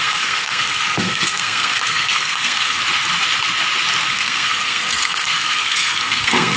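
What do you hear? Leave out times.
Heavy rain hissing steadily, with scattered sharp knocks from oil palm fruit bunches being handled and thrown during hand loading of a truck.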